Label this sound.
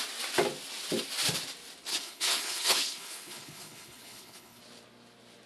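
plastic bag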